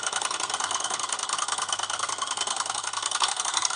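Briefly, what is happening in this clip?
Wind-up clockwork timer of a Perfection-style game ticking rapidly and evenly as it counts down. A few sharper clicks stand out as plastic shapes are pushed into the board.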